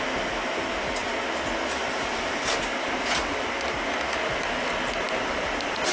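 Steady whir of cooling fans from running rack servers in a server room, with a few light clicks scattered through it.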